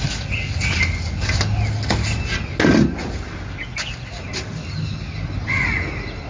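One short, loud animal call about two and a half seconds in, over faint scattered ticks.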